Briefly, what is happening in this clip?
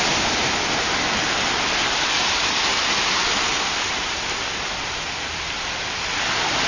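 Small waves breaking and washing up a sandy beach on a calm sea: a steady rush that swells and eases.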